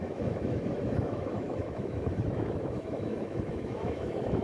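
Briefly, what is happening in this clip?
Two Indian Railways passenger trains running side by side on parallel tracks, heard from aboard one of them: a steady rumble of wheels on rail with a clickety-clack of clicks over the rail joints.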